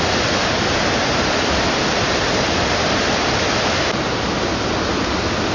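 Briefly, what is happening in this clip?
Loud, steady rush of whitewater river rapids.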